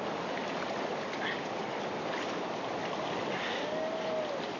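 Water sloshing and splashing steadily as people wade through deep floodwater covering a road.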